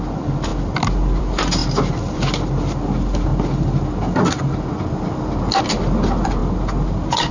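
Scattered light taps and clicks from small foam, plastic-straw and motor craft pieces being handled and set down on a wooden table, over a low steady hum.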